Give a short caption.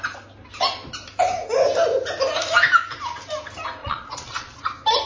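A toddler laughing hard in several long bursts of high-pitched belly laughter.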